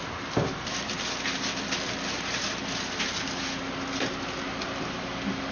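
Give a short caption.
Plastic-gloved hands handling churro dough over a stainless steel tray.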